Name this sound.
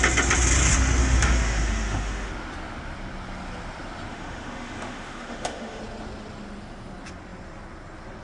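truck engine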